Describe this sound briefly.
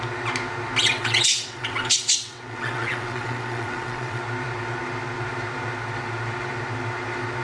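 Budgerigars chirping and squawking in clusters of short, sharp calls, with quieter stretches between, over a steady low hum.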